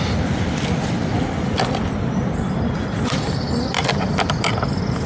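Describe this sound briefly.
Sharp taps and clicks of a knife against a plastic cutting board as a mushroom is cut.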